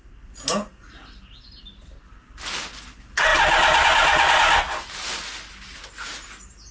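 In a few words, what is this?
motorcycle starter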